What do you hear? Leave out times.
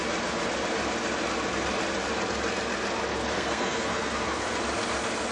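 Passenger coaches rolling slowly past on the rails, giving a steady, unbroken wheel-and-track noise.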